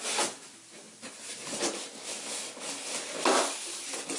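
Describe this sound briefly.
A styrofoam packing insert and cardboard box being handled: scattered light scrapes and rustles.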